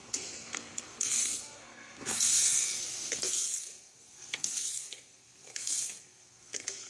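Sink faucet running, water splashing into the basin in several hissing spurts, with sharp clicks in between.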